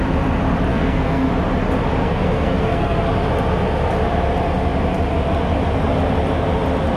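Car ferry's engines and deck machinery running with a steady, loud rumble and a constant hum, heard on the vehicle deck.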